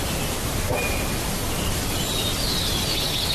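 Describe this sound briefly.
Llama calls over steady background noise.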